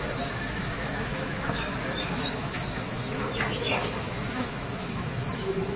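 An insect trilling steadily at a high pitch, faint, over low background noise.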